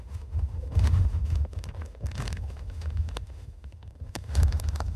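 Swimming-pool water heard through a camera held underwater: a loud, muffled low rumble of churning water with irregular bubbling and splashing. It cuts off abruptly near the end.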